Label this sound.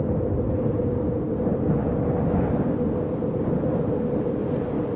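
ambient drone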